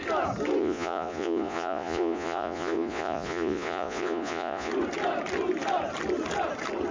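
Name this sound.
crowd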